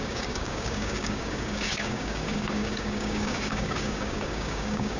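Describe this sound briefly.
A paper page of a small book being turned by hand.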